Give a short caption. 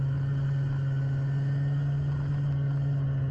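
Go-kart engine heard from on board, running hard with its pitch falling and rising as the kart slows for corners and speeds up again.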